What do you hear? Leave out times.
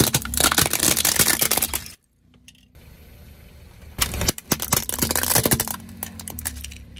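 A car tyre rolling over and crushing plastic toys and other objects on asphalt.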